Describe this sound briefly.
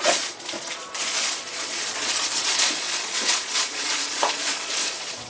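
Wrapping paper crinkling and rustling as presents are unwrapped and handled, with many short sharp crackles.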